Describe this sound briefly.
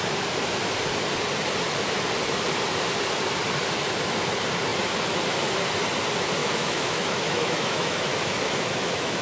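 Steady rushing of a large waterfall: an even, unbroken hiss of falling water that keeps the same level throughout.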